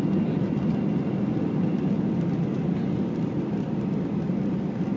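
Airbus A320 cabin noise in the climb after takeoff: a steady, low rush of the jet engines and airflow, heard from a window seat over the wing.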